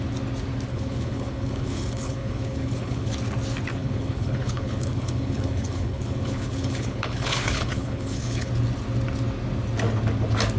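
Glittery gold ribbon rustling as hands fold and pinch it into a bow, in short irregular bursts over a steady low hum. Near the end come a few short clicks as scissors cut the ribbon.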